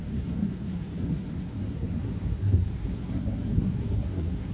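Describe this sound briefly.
Thunder rumbling in long rolling waves over steady rain.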